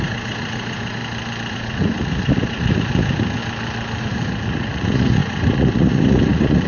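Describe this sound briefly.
Twin General Electric F404 jet engines of a McDonnell Douglas F-18 Hornet running at ground idle.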